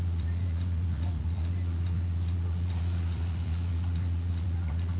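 Steady low hum with faint, regular ticking over it.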